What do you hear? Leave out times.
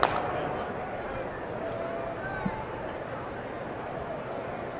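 Steady murmur of a ballpark crowd.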